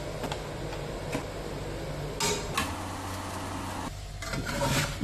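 Plastic spatula clicking and knocking lightly against a nonstick frying pan while a piadina is folded over in it: two sharp taps about two and a half seconds in, and another cluster of taps near the end.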